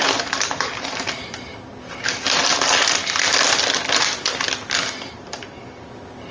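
A plastic bag of shredded cheese crinkling and rustling as a hand reaches in and pulls out cheese. The crackling comes in two spells: a short one at the start and a longer one from about two to four and a half seconds in.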